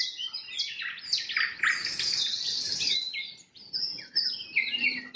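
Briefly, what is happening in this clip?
Nightingale singing: rapid trills and runs of fast repeated notes, phrase after phrase with brief pauses between them.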